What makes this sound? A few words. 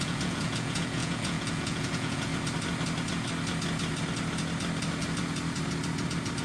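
motorcycle engine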